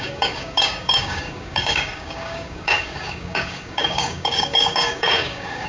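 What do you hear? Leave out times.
Metal spoon scraping and knocking against the inside of a stainless-steel saucepan, scooping out the last of a thick cream.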